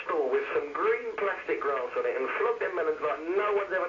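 Men talking over a telephone line, the voices thin and narrow in pitch range, with no other sound standing out.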